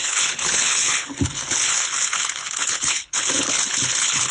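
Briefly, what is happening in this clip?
Strips of small plastic bags of diamond painting drills crinkling and rustling as they are folded and pushed into a larger plastic bag, with the tiny acrylic drills inside shifting and clicking.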